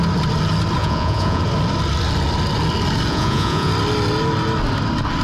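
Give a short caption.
Demolition derby car's engine running hard and loud, heard from inside the stripped-out cabin, with the revs rising and falling.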